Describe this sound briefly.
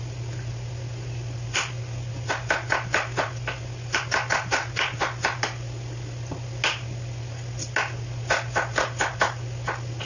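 Kitchen knife chopping carrots on a wooden cutting board.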